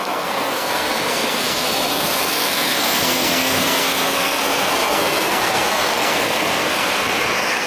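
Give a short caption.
Steady rush of road traffic heard from a moving bicycle: cars and trucks passing close by, mixed with wind on the microphone.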